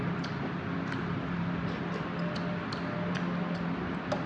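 Close-miked chewing of boiled pig cheek meat: soft, wet mouth clicks about twice a second over a low steady hum.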